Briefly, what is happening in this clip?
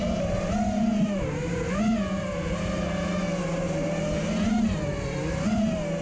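Brushless motors and propellers of an FPV racing miniquad in flight, heard from its onboard camera.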